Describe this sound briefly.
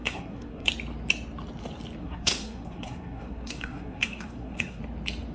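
Close-up chewing of braised pork hock (pata braised in Coca-Cola).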